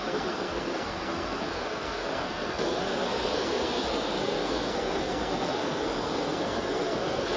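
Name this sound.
floodwater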